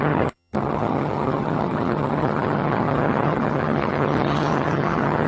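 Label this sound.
wind noise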